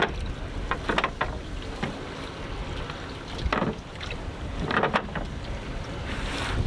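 Wooden companionway hatch boards on a sailboat knocking and clattering as they are handled and slid into place, about five knocks. Wind rumbles on the microphone throughout.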